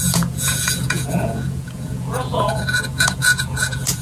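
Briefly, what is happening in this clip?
Light clicks, taps and scratches of small objects and packaging being handled, over a low steady hum.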